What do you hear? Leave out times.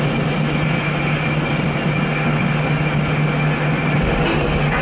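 Metal lathe turning a metal ring with a single-point tool: the steady sound of the machine running and the tool cutting.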